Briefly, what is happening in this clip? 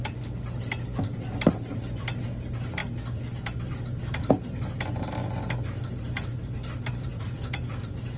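Howard Miller Lewis triple-chime wall clock ticking steadily as its pendulum swings, over a steady low hum.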